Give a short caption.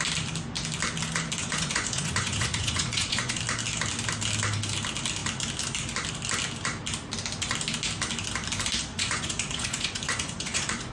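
Fast continuous typing on a Salamander TKL mechanical keyboard fitted with unlubricated stock Cherry MX Brown tactile switches, broken in over five years, and original Cherry POM keycaps, in an undampened sandwich-mount case.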